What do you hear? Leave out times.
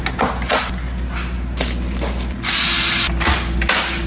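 Drawers of a metal tool cabinet being pulled on their runners.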